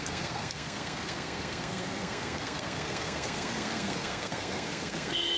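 Heavy rain falling in a steady downpour, with scattered sharp drop hits. A short beep sounds just before the end.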